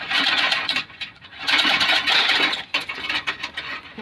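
Hand ratchet wrench clicking in quick strokes about a second long, three strong ones and a weaker fourth near the end, as a bolt is worked on.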